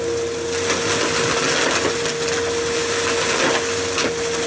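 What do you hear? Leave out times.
Bagless upright vacuum cleaner running with a steady whine, crackling and rattling as it sucks up a pile of dry debris (crumbs, dirt clumps and lint) from carpet.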